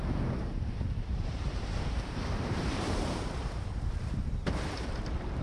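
Shallow surf washing and breaking around a kayak being launched and paddled out, with heavy wind buffeting on the microphone. A single sharp knock about four and a half seconds in.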